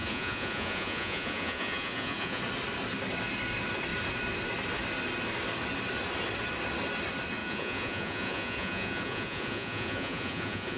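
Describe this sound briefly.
Double-stack container train's well cars rolling past: steel wheels clattering over the rail in a steady loud rumble, with a steady high-pitched ringing tone over it.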